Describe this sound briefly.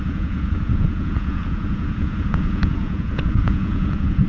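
ATV engine running under a low wind rumble on the microphone, with scattered sharp knocks and clicks.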